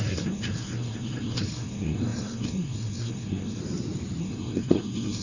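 Swamp insects making a steady, unbroken high-pitched drone over a low background rumble, with one short low call about four and a half seconds in.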